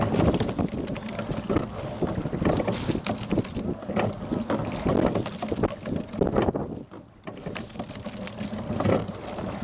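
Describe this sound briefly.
A single racing scull being rowed, heard from on board: the rush of water along the hull, with a knock from the oars and gear at each stroke.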